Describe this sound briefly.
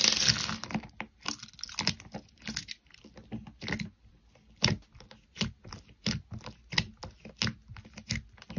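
Hands pressing, stretching and folding thick white slime mixed with small plastic block pieces, making a steady run of small crackles, clicks and squishes.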